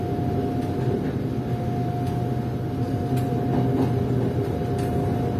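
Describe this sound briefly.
SRT Red Line electric commuter train running between stations, heard from inside the carriage.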